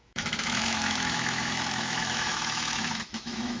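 A handheld power tool's motor starts suddenly and runs loudly and steadily, cutting or grinding, with a short break about three seconds in.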